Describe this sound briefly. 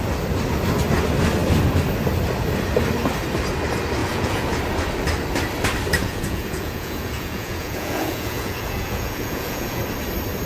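Freight cars rolling past close by: a steady rumble of steel wheels on rail, with clicks as the wheels cross rail joints and a few brief high-pitched wheel squeals.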